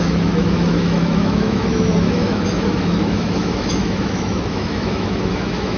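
Steady low room hum in a restaurant, with a few light clinks of a spoon on steel plates, about three times.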